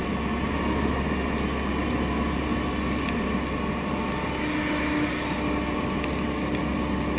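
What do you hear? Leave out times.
Small watercraft's engine running steadily at cruising speed, with wind and water rush.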